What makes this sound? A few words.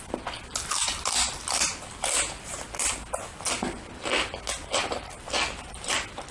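chewing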